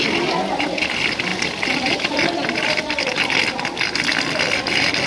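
Water splashing and churning as swimmers kick in the pool, a busy, irregular crackle of many small splashes, with indistinct voices underneath.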